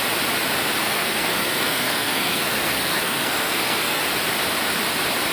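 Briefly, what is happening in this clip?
Steady rush of river water pouring over a sloping weir in a broad sheet and churning at its foot, a loud, even roar of falling water with no breaks.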